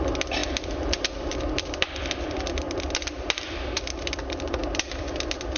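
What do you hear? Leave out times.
Split firewood logs burning, crackling with many irregular sharp pops, over a steady low rumble.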